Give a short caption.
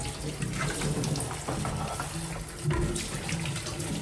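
Kitchen tap running into a stainless-steel sink while dishes are washed by hand.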